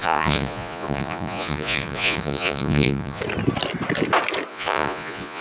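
Irregular knocking and clattering of goats' hooves against wooden fence boards, with a few louder bursts in between.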